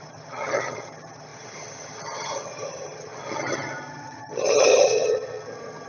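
A man breathing audibly while demonstrating belly breathing for singing: three soft breaths, then a louder breath about five seconds in that lasts under a second.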